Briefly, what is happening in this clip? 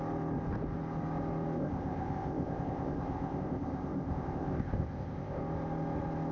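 Fishing boat under way: its outboard motor runs at a steady cruising speed, with wind and water rushing past the hull.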